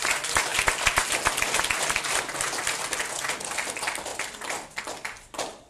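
Audience applauding: a dense round of hand claps that thins out to a few last claps near the end.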